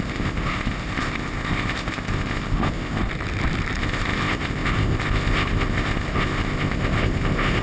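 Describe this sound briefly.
Handling noise from a covered action camera.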